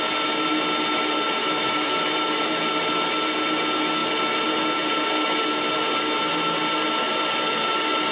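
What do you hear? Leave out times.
Metal lathe running steadily under power feed, the cutting tool taking a continuous turning cut along the workpiece as the copy attachment guides it, with a steady gear-and-motor whine.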